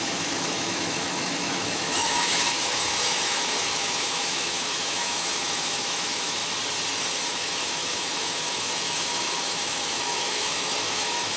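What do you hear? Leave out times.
Band sawmill blade cutting lengthwise through a large, knobbly log.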